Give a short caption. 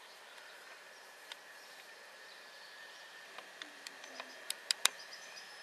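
Open-air station background: a steady faint high whine over a noise haze.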